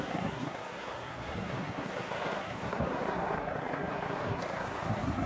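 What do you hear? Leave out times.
Eurocopter EC135 police helicopter flying low overhead: a steady drone of rotor and turbines with the rotor's low beat underneath, swelling and easing a little as it circles.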